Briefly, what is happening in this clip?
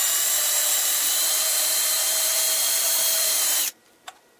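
Cordless drill spinning a brass screw bit against the muzzle of a rifle barrel, lapping the crown with lapping compound.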